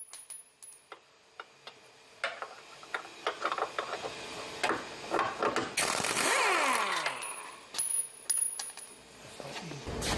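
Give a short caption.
Cordless impact wrench hammering in bursts on a suspension bolt, with a falling whine as its motor winds down after the later burst. Metal clinks and knocks of sockets and tools come between the bursts.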